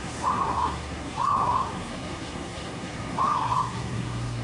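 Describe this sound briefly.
Zebra dove cooing.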